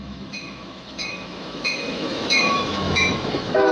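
Norfolk Southern diesel freight locomotives passing at close range, their engine and wheel rumble growing louder. A high ringing repeats about every two-thirds of a second, like the locomotive bell. The horn comes on loud near the end.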